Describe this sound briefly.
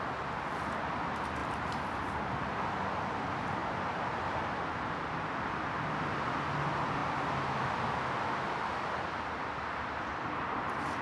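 Steady, continuous noise of M27 motorway traffic, a close, unbroken rush of tyres and engines.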